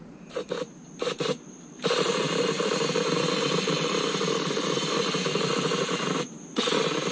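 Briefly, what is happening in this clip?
Powder coating gun spraying with compressed air, worked in trigger pulls: a few short blasts.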